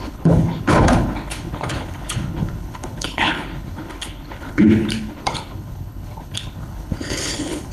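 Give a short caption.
Eating sounds: biting into and chewing boiled shellfish legs dipped in chili oil, with a few sharp clicks from the shell and the mouth.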